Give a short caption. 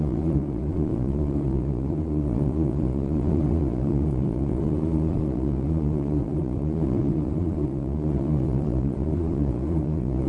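Boeing 757-200 passenger cabin noise: a steady, even rumble of engines and airflow that does not change.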